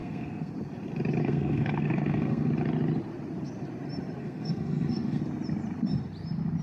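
Engine drone overhead, a steady buzzing with one pitch, loudest for a couple of seconds starting about a second in and then fainter; the uploader wonders whether it is a motorised paraglider. Small birds chirp in the second half.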